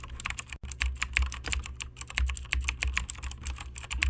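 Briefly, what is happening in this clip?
Rapid, continuous typing on a computer keyboard: a dense stream of key clicks with no pauses.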